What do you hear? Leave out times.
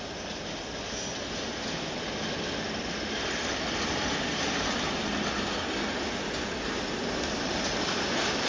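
Passenger train coaches rolling past through the station, the wheels clicking over the track.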